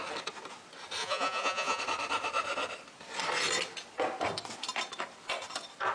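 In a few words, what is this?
metal file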